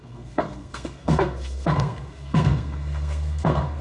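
Meat cleaver striking meat and bone on a wooden chopping block: about six sharp chops at uneven intervals, each with a brief ringing tail, over a steady low hum.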